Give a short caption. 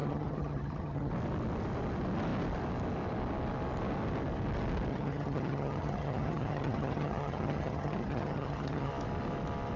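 Tomos moped's two-stroke engine running hard while the bike is ridden, the revs rising and falling.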